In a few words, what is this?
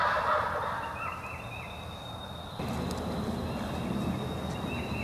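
wild turkey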